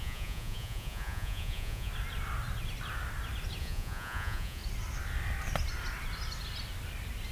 Bishops Sutton, Hampshire, UK - owls and jackdaws
This was made very early in the morning, with me and Mark both dozing in the tent and half-listening to the sounds of the early morning bird life. You can hear an owl a small distance away, our sleepy breathing, and the sound of some jackdaws. All muffled slightly by the tent... recorded with sound professionals binaural mics suspended from the top of the tent and plugged into my edirol r09.